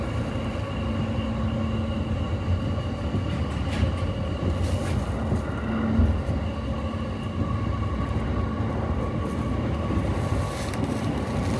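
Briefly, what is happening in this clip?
Rail running noise heard inside a passenger train car as it runs beside a JR Freight container train on the next track.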